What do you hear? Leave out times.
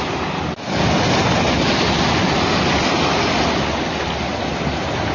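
Sea waves breaking and washing over rocks, with wind buffeting the microphone.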